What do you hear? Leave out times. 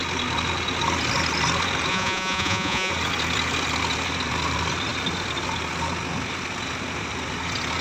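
Diesel engines of a JCB 3DX backhoe loader and a farm tractor running steadily, a constant low engine drone.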